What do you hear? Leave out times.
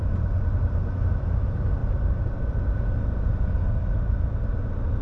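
Volvo semi truck's diesel engine running with a steady low rumble.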